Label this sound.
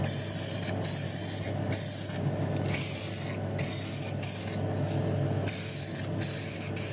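spray can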